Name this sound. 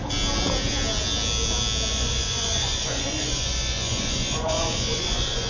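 tattoo machine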